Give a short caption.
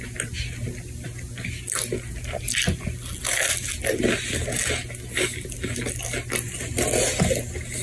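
A person biting into and chewing buttered whole wheat toast topped with baked beans: faint, scattered crunches in short clusters.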